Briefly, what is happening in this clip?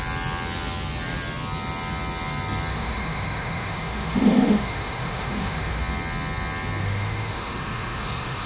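Electric hair clippers running with a steady buzz.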